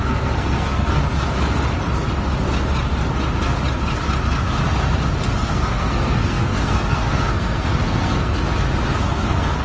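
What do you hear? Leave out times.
Freight train of steel coal hopper wagons rolling past close by: a steady rumble of wheels on the rails, with a scatter of faint clicks.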